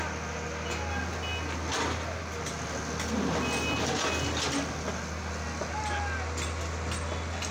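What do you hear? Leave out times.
Hydraulic excavator's diesel engine running steadily while its bucket breaks up a brick-and-concrete building, with knocks and crashes of masonry at irregular intervals.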